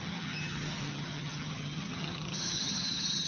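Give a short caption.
A small engine running steadily.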